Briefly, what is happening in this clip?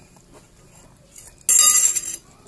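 Metal spoon clinking against a plate.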